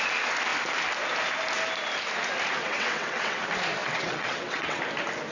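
Arena crowd applauding, dense clapping that thins out a little toward the end.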